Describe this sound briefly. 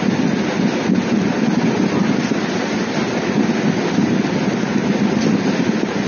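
Steady rushing background noise, an even hiss with no rhythm or distinct events.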